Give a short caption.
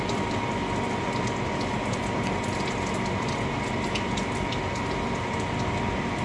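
Steady rain falling, with scattered raindrops tapping irregularly close by.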